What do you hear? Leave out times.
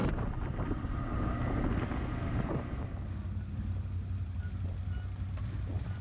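ATV running along a gravel road with heavy wind noise on the microphone.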